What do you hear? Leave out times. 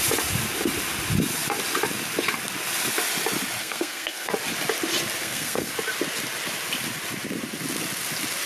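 Meat on the bone sizzling as it fries in a large metal wok, with a wooden spoon scraping and knocking against the pan as it is stirred.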